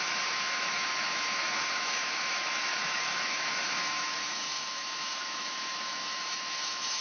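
Sandblasting gun in a blast cabinet blowing abrasive grit onto a rusty steel hammer head: a steady hiss with a faint steady tone underneath.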